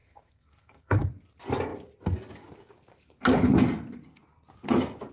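Wood being handled, giving about five separate knocks and thumps. The loudest is a little past halfway.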